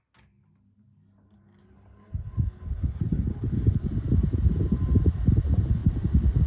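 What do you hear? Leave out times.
A 6-inch Airflo desk fan and a 9-inch Challenge high-velocity desk fan being switched on at low speed. A couple of switch clicks come first.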